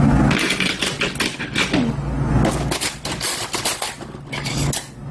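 Metal spoon clinking and scraping against an earthenware bowl of sundae gukbap: a quick, uneven run of sharp taps and clicks.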